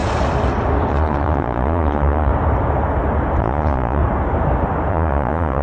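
Wind buffeting the microphone with a steady low rumble. The splashing of an animal swimming at the water's surface fades out within the first second.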